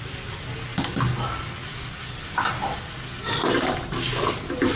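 Scattered light clicks and taps of jaggery chunks and a silicone spatula against a wok as the jaggery is tipped into a little water and pushed about.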